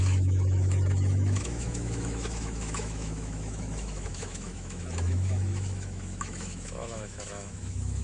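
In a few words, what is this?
UTV engine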